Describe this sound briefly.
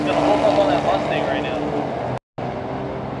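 Drag-racing car engines running, with people talking nearby.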